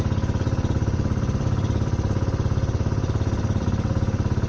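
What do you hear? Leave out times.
Engine of a motorized outrigger boat running steadily under way, a loud even drone that holds the same pitch throughout.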